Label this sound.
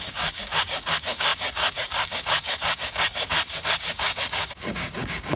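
hand saw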